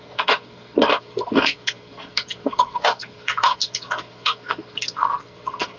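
Close-up eating noises: chewing and mouth smacks, an irregular run of short clicks several times a second, starting about half a second in.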